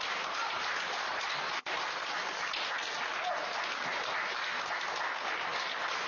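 Large audience applauding steadily with dense clapping, broken by a split-second dropout about one and a half seconds in.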